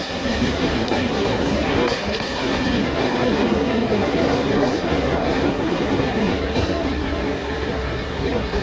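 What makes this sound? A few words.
diesel locomotive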